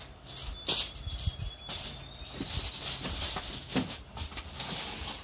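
Aluminum foil crinkling and rustling as it is handled and folded, in an irregular run of crackly rustles.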